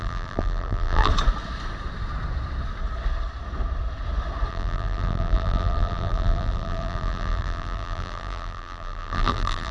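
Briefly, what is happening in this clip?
Wind buffeting the microphone and water washing past the hulls of a Maricat 4.3 catamaran under sail, with a faint steady hum on top.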